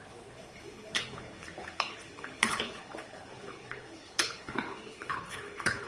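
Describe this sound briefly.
Fork and knife clinking and scraping on a plate while food is cut and picked up.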